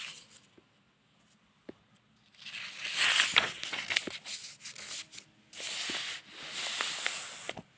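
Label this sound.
book pages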